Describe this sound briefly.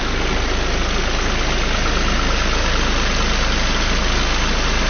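Tractor engine running steadily to drive a pump that drains a flooded rice field.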